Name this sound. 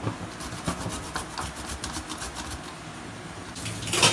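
grater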